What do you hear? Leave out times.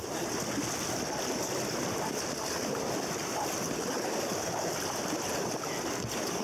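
Rushing water of river rapids around a raft, a steady churning noise.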